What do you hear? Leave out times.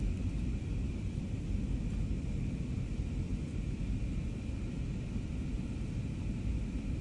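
Steady cabin noise of a jet airliner on approach: a low rumble of engines and airflow heard from inside the cabin, with a faint steady high whine over it.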